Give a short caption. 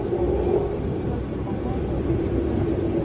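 RER A commuter train running, heard from inside the carriage: a continuous rumble of the moving train with a steady low hum.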